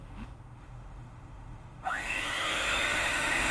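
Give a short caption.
Scarlett electric hand mixer motor running with its beaters fitted, a steady whine.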